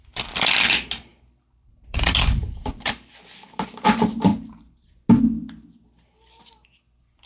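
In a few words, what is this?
playing cards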